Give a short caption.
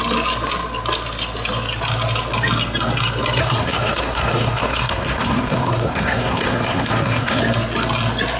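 Kubota MX5000 tractor's diesel engine running steadily while its rear rotary tiller churns the soil, a dense metallic rattling and clicking over the engine's low hum.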